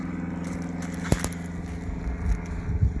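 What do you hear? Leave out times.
Steady low hum with a rumbling undertone, broken by a few short clicks.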